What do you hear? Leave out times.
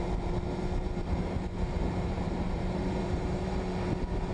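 Suzuki Bandit 600 N's inline-four engine running at steady cruising revs under heavy wind rush.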